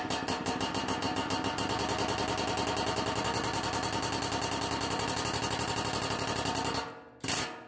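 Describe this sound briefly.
Impact wrench hammering on a rusted 12 mm exhaust heat-shield bolt, working it loose.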